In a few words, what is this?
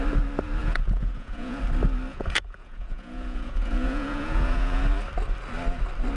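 dirt bike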